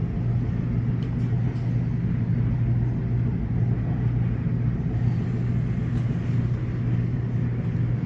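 Steady low rumbling hum, with a few faint clicks over it.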